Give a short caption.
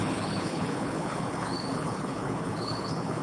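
Soft 6B graphite pencil scratching steadily on paper in small shading strokes.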